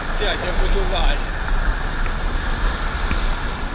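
Wind buffeting a camera microphone outdoors, a steady low rumble that flutters in level, with a man's brief words in the first second or so.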